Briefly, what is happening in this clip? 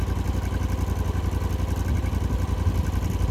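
An engine running steadily at an even speed.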